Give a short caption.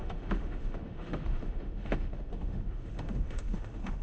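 In-cabin sound of a 2013 Suzuki Jimny's 1328 cc inline-four driving along a rutted dirt track: a steady low engine and road rumble with frequent knocks and rattles from the body and suspension.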